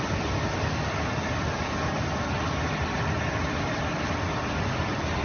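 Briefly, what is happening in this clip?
Steady machinery noise of a running industrial belt cooking line with gas oven and steam tunnel: an even rushing noise with a faint hum that comes and goes.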